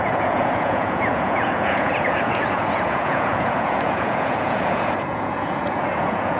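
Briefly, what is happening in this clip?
Birds calling outdoors over a steady background hiss.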